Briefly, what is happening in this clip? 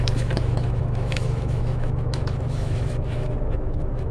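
Scattered light clicks and rustles of hands handling filled plastic bottles while tying string around their necks, over a steady low hum.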